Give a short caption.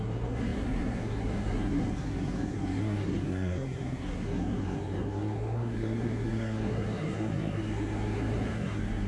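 Husqvarna Vitpilen 401's single-cylinder engine under way, its pitch climbing and falling again and again as the rider accelerates and eases off through bends. Sudden drops in pitch between the climbs mark gear changes.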